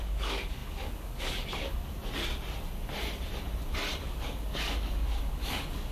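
Pit bull–type dogs snorting and breathing hard through their noses while gripping and pulling a tug rope, about one loud huff a second over a low rumble.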